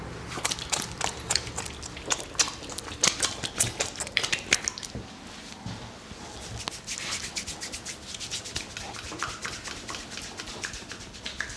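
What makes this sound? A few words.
hands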